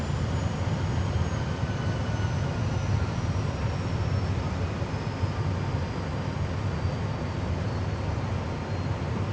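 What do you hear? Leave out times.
A320 simulator's jet engine and runway noise during landing rollout: a steady low rumble with a faint turbine whine that falls slowly in pitch as the engine spools down from reverse thrust and the aircraft slows.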